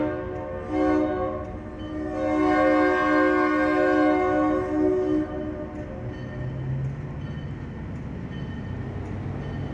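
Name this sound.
train horn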